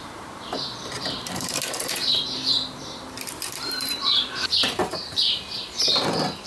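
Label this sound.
birds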